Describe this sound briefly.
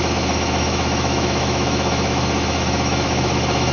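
Luxor WM 1042 front-loading washing machine running a spin cycle with an unbalanced load, a steady hum from the motor and turning drum with vibration.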